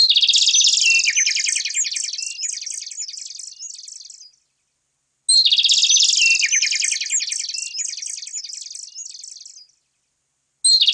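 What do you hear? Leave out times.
Birdsong recording laid on as an intro sound.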